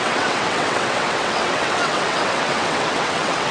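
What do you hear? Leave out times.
Very heavy rain pouring down, a steady, even hiss.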